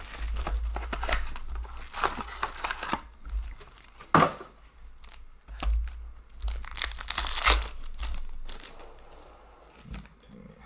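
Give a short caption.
2018-19 Upper Deck Ice hockey card box opened and its plastic-wrapped packs torn open, wrappers tearing and crinkling in bursts.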